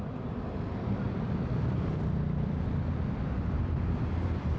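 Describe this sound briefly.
City road traffic noise: a continuous low rumble of vehicle engines and tyres, swelling now and then as vehicles pass.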